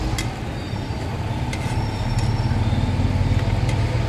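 Steady low engine rumble with a few sharp clicks over it.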